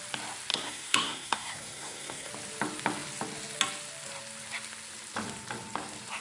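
Chopped onions and spices sizzling in oil in a nonstick frying pan. A wooden spoon stirs them, with irregular scrapes and taps against the pan.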